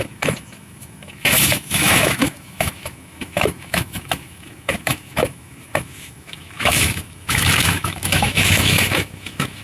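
Elephant calf scraping and scuffing at a wet mud bank with its feet and trunk: irregular bursts of scraping and soft sloshing, a few lasting about a second, with sharp clicks in between.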